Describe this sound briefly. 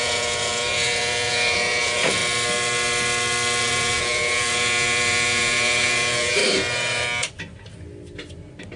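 Corded electric hair trimmer running with a steady buzz as it trims the edges of a beard and sideburn.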